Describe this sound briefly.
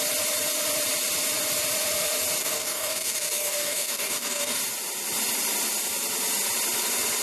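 Specialist concrete drill cutting into reinforced concrete.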